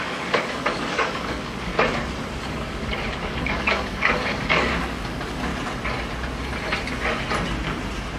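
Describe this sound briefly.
Dump trucks driving over rough dirt ground: a low engine rumble with irregular clattering and banging.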